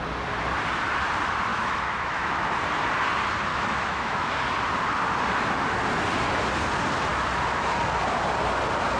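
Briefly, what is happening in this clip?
Airbus A330-300 airliner on approach to land: steady rushing jet-engine noise that grows louder.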